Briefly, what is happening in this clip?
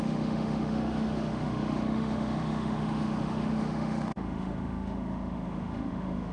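Suzuki 2.5 hp single-cylinder four-stroke outboard motor running steadily at constant speed, pushing a 12-foot aluminium Jon boat across the water.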